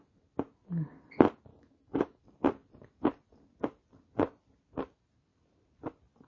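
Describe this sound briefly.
A person chewing crisp meringue cake close to the microphone.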